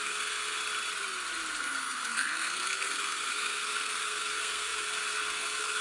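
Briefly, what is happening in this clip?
Portable electric circular saw spinning up and cutting across a wide wooden board: a steady high whine of the motor with the rasp of the blade through the wood.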